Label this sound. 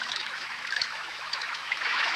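river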